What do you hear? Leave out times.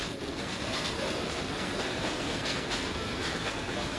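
A Fret SNCF BB 75000 diesel locomotive passes close by.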